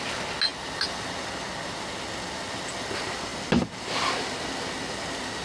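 Two light glass clinks from a soju bottle and shot glass as a drink is poured, then one sharp knock as the glass bottle is set down on a hard plastic box lid near the end, the loudest sound here. A steady low hiss runs underneath.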